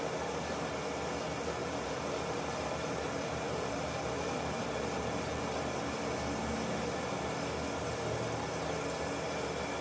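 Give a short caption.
Manual metal lathe running steadily.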